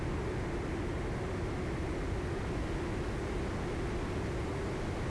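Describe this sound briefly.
Electric motor and propeller of an FPV plane running steadily at cruise throttle, a constant drone under loud airflow noise on the onboard camera.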